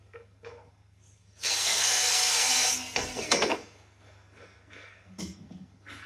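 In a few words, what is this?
cordless drill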